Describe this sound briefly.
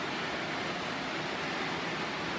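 Rollover car wash's dryer blowers running with a loud, steady rush of air.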